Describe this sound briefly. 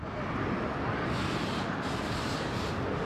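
Long double-stacked container freight train rolling over a steel truss railway bridge: a steady, loud rumble and rattle of wheels on the rails that does not let up.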